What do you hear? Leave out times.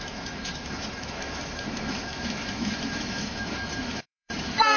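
Air horn of a Soo Line EMD SD60 diesel locomotive sounding four blasts, long, long, short, long: the grade-crossing warning. Between the blasts the passing locomotives rumble and the wheels clatter on the rail joints.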